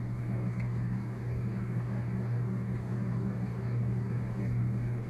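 Steady low electrical hum, with one faint tap of a paintbrush against a ceramic mug about a second in as the brush is rinsed in water.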